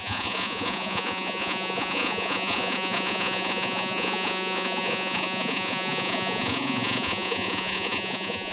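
Handheld electric drill running steadily under load as its bit drills into the metal side frame of an LED sign box, a high even whine with metal grinding noise.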